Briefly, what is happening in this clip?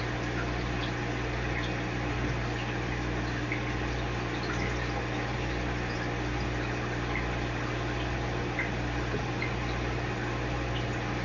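Turtle aquarium's air bubbler and pump running: a steady low hum under a constant watery fizz, with scattered small pops of bubbles breaking at the surface.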